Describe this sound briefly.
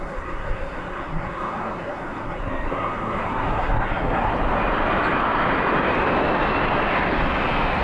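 Jet airliner on final approach passing low overhead.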